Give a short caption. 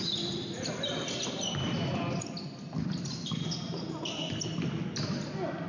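Basketball bouncing on a hardwood gym floor during play, with indistinct shouts and calls from players, all echoing in a large hall.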